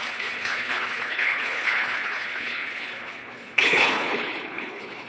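Audience applauding in an ice rink, with a sudden louder burst about three and a half seconds in that then fades.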